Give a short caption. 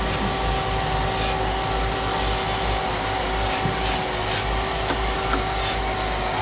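Belt-driven wood lathe running steadily, its electric motor giving off a constant whine over a steady noise.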